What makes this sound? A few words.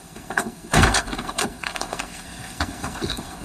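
car door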